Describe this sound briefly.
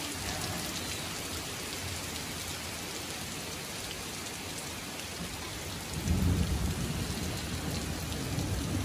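Heavy rain pouring steadily onto a street and wet ground, a dense even hiss.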